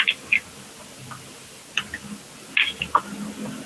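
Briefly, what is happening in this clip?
Irregular keystrokes on a computer keyboard as a terminal command is typed, faint and sparse.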